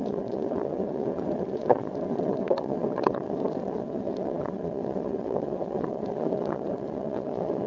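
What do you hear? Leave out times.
Bicycle moving off from a stop on a rain-soaked road.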